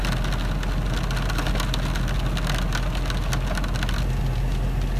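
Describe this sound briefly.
Rain on a car, heard from inside the cabin over a steady low engine hum.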